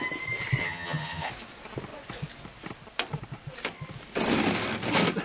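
The tail of a rooster's crow, a held call that wavers and drops away, over the first second and a half, followed by scattered light knocks. From about four seconds in, a loud rough rasping noise takes over and grows louder.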